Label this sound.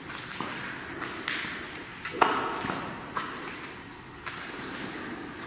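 knocks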